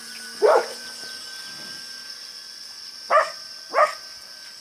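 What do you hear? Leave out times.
Rural outdoor sounds.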